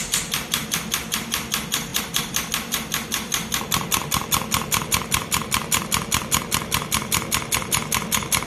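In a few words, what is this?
shockwave therapy device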